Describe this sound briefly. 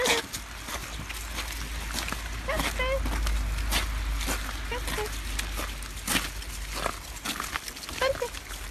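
A pack of leashed dogs jostling close to the microphone: scuffling and clicking, with a few short high-pitched whines.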